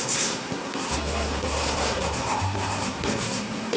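Chalk scratching on a small handheld chalkboard as a word is written, in a run of short strokes.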